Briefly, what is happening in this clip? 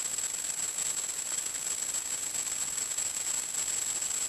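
Steady static hiss, strongest in the treble, with a constant thin high-pitched tone running through it: the empty audio channel of an analog FPV video receiver.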